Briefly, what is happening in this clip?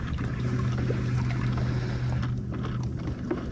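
Electric trolling motor on a bass boat humming steadily in spells, switched on and off as the boat is held along the bank.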